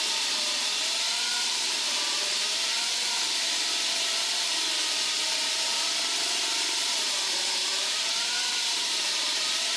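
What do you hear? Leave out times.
Hydraulic diamond wall saw cutting reinforced concrete: a loud, steady grinding hiss of the blade in the cut, with a whine that slowly wavers up and down in pitch.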